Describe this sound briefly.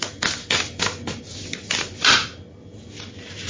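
A deck of divination cards being shuffled by hand.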